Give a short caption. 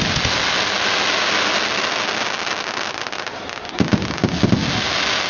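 Aerial fireworks bursting.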